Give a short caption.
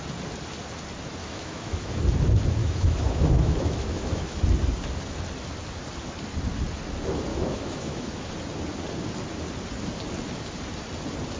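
Steady rain falling, with three rolls of thunder.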